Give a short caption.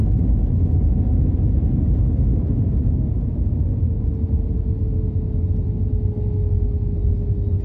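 Jet airliner on the ground just after landing, heard from inside the cabin: a steady low rumble of engines and rolling wheels.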